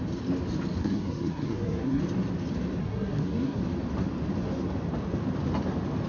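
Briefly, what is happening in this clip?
Freight cars rolling past on the rails.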